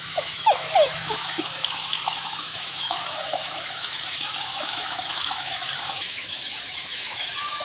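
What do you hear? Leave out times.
Tropical forest ambience: a steady high insect hiss.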